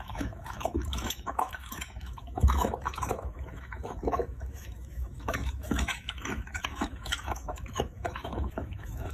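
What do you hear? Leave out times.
Dog chewing and biting into raw meat: a steady run of wet smacks and clicks from its mouth.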